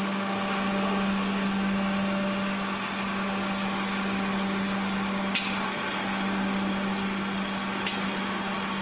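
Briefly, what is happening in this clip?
Horizontal band saw running, its blade cutting through a clamped bundle of eleven metal pipes at once.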